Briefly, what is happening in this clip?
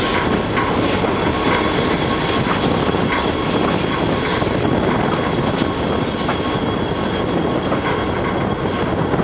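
Three-rail model train running on metal track, heard close up from on board: a steady rumble of wheels and motor, with scattered clicks as the wheels pass over rail joints.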